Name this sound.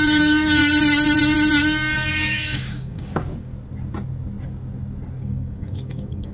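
rotary tool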